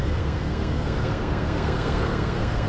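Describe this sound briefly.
Loud, steady mechanical running noise.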